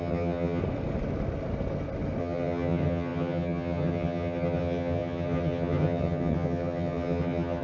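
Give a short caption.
Honda NC700X motorcycle's parallel-twin engine running at a steady cruise, with wind and road noise.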